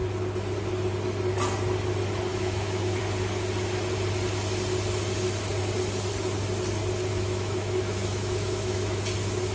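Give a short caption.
Puri frying in hot oil in a wok with a faint, even sizzle, under a steady low machine hum, with a few light clicks of the slotted spoon against the wok.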